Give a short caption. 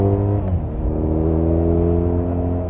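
BMW R nineT's 1170 cc boxer twin accelerating through the gears.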